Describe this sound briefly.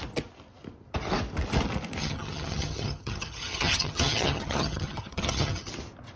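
Crinkly nylon cat tunnel rustling and crackling in irregular bursts.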